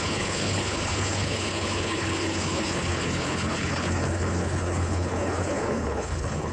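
Boat engine running steadily, loud and close, with a constant low hum.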